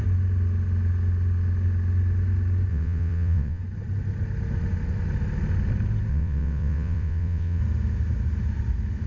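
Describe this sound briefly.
BMW R1200GS flat-twin engine running steadily under way, heard close up from a camera mounted on the bike.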